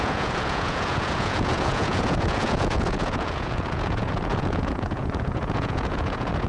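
Helicopter in low flight with its doors off: steady rotor and engine noise mixed with wind rushing over the microphone.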